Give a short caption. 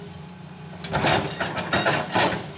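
Diesel engines of tracked hydraulic excavators running steadily, with repeated loud clattering and crunching as the bucket digs into and drops broken brick and concrete rubble.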